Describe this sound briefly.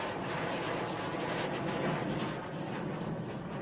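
Dassault Rafale fighter's twin Snecma M88 jet engines, loud and crackling as it flies overhead, with a sweeping, phasing whoosh as it passes.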